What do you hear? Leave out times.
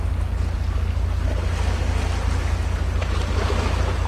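Steady low rumble of wind buffeting the microphone, with the wash of waves swelling and fading in a hiss above it.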